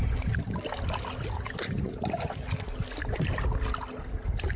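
Kayak paddles dipping into calm water, with water trickling and dripping off the blades in small irregular splashes, over a low steady rumble.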